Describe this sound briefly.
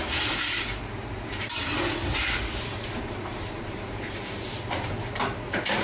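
Someone rummaging in an open refrigerator: scattered clicks, knocks and light rattles of things being handled, with cloth rustling early on, over a steady low hum.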